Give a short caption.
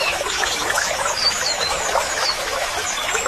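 Great tits in a nest box: faint, high, thin peeps and chirps come again and again, over a steady crackling rustle of nest material and hiss.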